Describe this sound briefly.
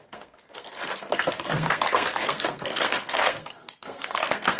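Stiff clear plastic blister packaging crackling and clicking as it is bent and pulled to free porcelain toy tea set pieces, in long stretches of rapid crackle broken by a few short pauses.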